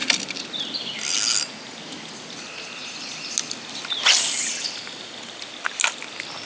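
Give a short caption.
Scattered small splashes and clicks on calm water from a small topwater Rapala lure being twitched across the surface.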